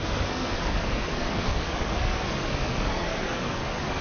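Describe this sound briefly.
Muddy river in spate from torrential rain, its floodwater rushing past in a loud, steady rush of water.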